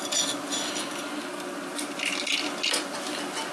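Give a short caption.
Scattered light clicks and taps of hands handling the Anet A8 3D printer's X carriage and frame while threading its timing belt.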